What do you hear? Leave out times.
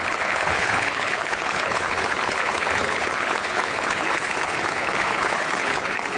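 Steady, dense applause from the audience and the performers on stage clapping.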